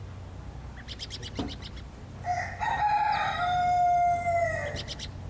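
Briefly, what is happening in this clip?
A rooster crowing.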